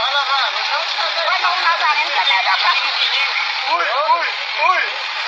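Several high-pitched voices talking and calling out, overlapping and unclear, over a steady hiss.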